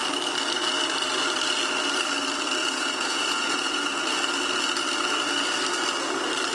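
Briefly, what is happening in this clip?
Small electric motors of several homemade rubbish robots running together in a steady mechanical buzz.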